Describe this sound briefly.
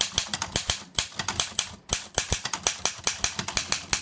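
Remington Monarch manual portable typewriter being typed on quickly.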